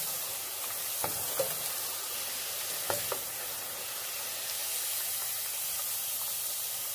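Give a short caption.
Potato slices deep-frying in hot oil.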